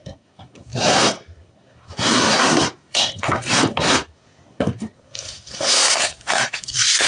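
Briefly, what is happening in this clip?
Raw asparagus spears and cherry tomatoes being handled and shifted in a ceramic bowl.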